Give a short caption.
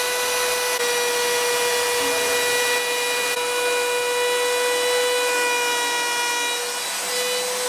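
Bosch 1200 W plunge router running and cutting along the edge of a solid pine top, a steady high whine with a hiss of cutting.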